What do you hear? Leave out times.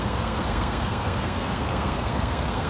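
Heavy rain falling steadily on a wet concrete lane and foliage.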